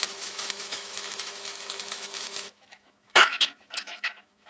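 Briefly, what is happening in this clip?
Electric arc welding on a steel frame.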